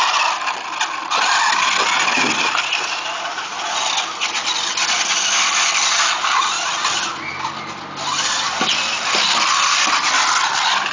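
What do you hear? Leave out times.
Radio-controlled mini truck driving on a dirt track. Its motor and gears give a high-pitched whine that rises and falls with the throttle, cutting out briefly now and then, with tyre noise on the dirt.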